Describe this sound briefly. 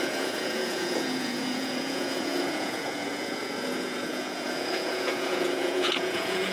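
Model railway train running on the layout: the locomotive's small electric motor whines and hums, with scattered clicks from wheels over rail joints and points, including one sharp click.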